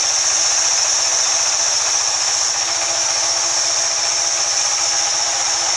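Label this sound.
band saw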